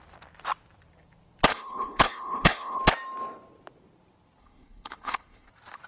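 Four 9mm shots from an FN 509 Tactical pistol, about half a second apart, with a steel target ringing in a steady tone under them. A few light clicks follow as the pistol goes back into its holster.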